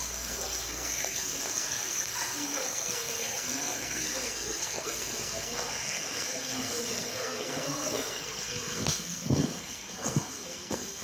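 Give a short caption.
Koi pond water splashing and running steadily as the fish churn at the surface.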